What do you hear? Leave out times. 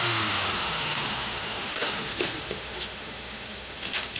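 Bee vacuum motor winding down after being switched off.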